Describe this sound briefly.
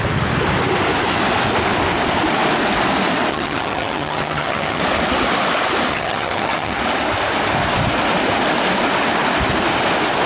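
Swollen, fast-flowing floodwater rushing steadily under a footbridge.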